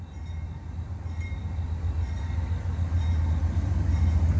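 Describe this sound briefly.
Freight train passing close by.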